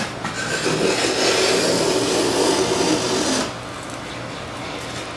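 Small hand plane shaving along the leading edge of a balsa vertical stabiliser: one steady scraping stroke of nearly three seconds, starting about a second in.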